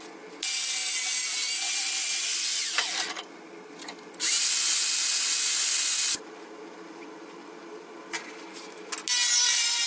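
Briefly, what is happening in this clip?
Bosch angle grinder with a cut-off disc cutting sheet steel, starting and stopping in several separate spells with quieter gaps between.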